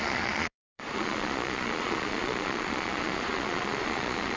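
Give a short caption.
Steady rush of stream water running over rocks.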